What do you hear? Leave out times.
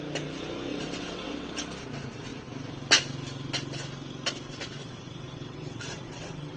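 Shovel striking and scraping hard, stony dry soil while digging a foundation trench.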